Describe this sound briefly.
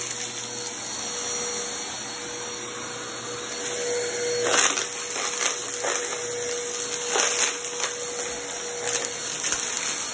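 Upright vacuum cleaner running steadily on carpet with a constant motor whine, sucking up scattered hard crumbs and debris that clatter and rattle up through the nozzle in sharp bursts.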